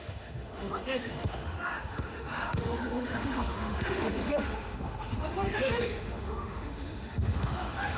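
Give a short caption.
A football being kicked on an artificial-grass five-a-side pitch, heard as sharp thuds several times.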